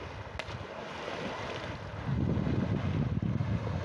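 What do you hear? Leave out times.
Several people wading and running through shallow water, splashing heavily.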